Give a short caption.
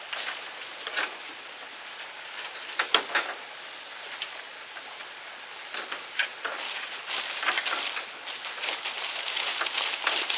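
Scattered light clicks and taps over a steady high whine.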